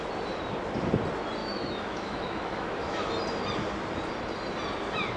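Steady outdoor background rumble, with faint high bird chirps scattered through the middle and a single soft thump about a second in.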